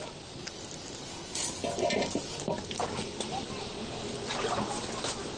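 Cooking pots and a woven lid being handled at a steamer of mèn mén (steamed ground maize): scattered light clinks and knocks, with one sharper knock a little before halfway.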